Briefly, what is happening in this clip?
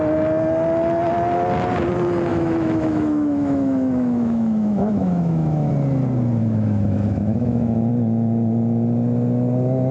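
Kawasaki ZX-25R's 249 cc inline-four engine being ridden through a 3 Tech Racing Evolution aftermarket exhaust. The note holds steady, drops low.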